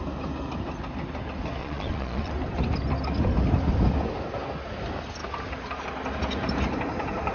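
Diesel engine of a tracked earthmoving machine running under load as it pushes soil to level the ground, with its steel tracks clanking and rattling. The engine swells louder about two and a half to three and a half seconds in.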